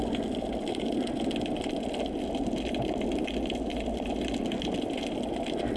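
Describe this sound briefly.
A small motor running steadily with an even mechanical whirr, muffled as heard underwater, with a couple of sharp clicks.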